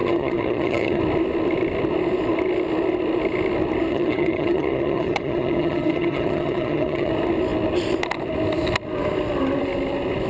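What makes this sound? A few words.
wind noise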